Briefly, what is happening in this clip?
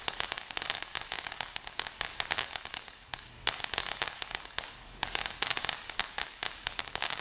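Ground fountain firework spraying sparks.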